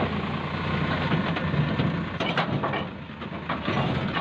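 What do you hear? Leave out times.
Sonalika 745 tractor's diesel engine running steadily while the hydraulic tipping trailer is worked.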